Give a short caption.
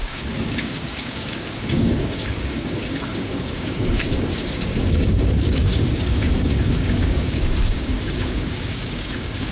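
Steady rain hissing down, with several low rumbles rising and fading.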